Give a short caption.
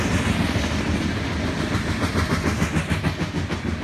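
Loaded coal hopper cars of a freight train rolling past, steel wheels clicking over the rail joints over a steady rumble.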